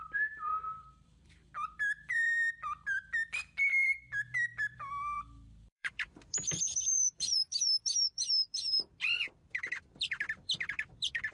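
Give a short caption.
Three birds in turn. First a cockatiel whistles a short tune in clear, rising and falling phrases.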